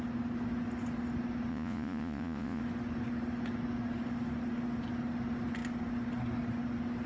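A machine runs with a steady, even drone and a constant low hum, with a few faint clicks over it.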